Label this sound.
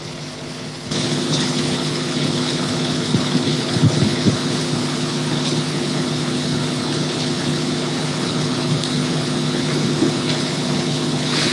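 electrical hum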